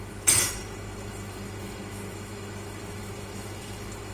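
Cheese-filled potato croquettes deep-frying in a skillet of hot oil: a steady bubbling sizzle. A brief sharp clatter about half a second in is the loudest sound.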